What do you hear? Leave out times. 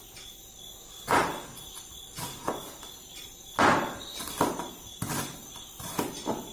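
Kitchen knife chopping green chillies on a plastic cutting board.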